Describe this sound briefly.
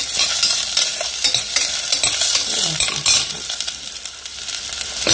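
Chopped onions and garlic sizzling and crackling in hot ghee in a pressure cooker pan, frying to roast the onion, with a slotted steel spoon scraping and stirring against the pan.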